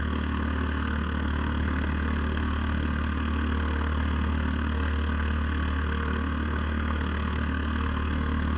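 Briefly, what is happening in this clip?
Cummins diesel pickup truck engine cold-starting after sitting about a week.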